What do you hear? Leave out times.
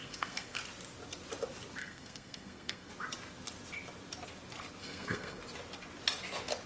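Small irregular clicks and rustles of wires being handled and gathered with a plastic cable tie.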